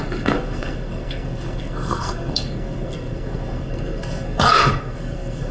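A man coughs once, sharply, about four and a half seconds in, after two short throat-clearing sounds near the start.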